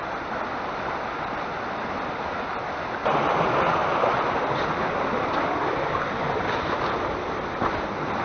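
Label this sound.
stream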